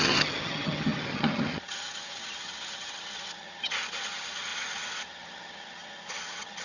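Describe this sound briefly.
Electric arc welding on a steel frame.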